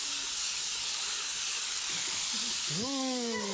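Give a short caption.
Dried beef frying in hot oil in a wok with a steady hiss.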